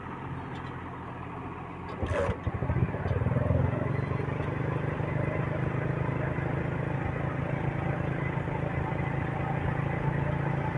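Flatbed truck's engine running steadily, then louder from about two and a half seconds in as the truck moves off, with a brief clatter at that moment.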